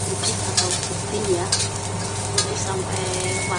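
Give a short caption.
Sliced garlic sizzling in hot oil in a wok, stirred with a metal spatula that scrapes and clicks against the pan. A steady low hum runs underneath.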